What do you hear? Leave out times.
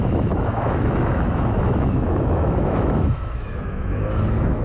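Motorbike riding along with its engine running under heavy wind buffeting on the microphone.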